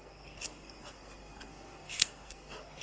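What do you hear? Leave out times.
Small scissors snipping the combed-yarn fur coat of a miniature dog sculpture: about nine short, crisp snips at an irregular pace.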